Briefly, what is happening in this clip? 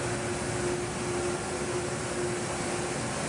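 Steady drone of printing-plant machinery running, an even noise with a constant hum through it.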